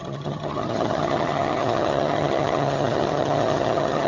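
Bernina sewing machine stitching a dense satin stitch, a zigzag at its widest width with the stitches packed close. It speeds up over the first second, then runs steadily.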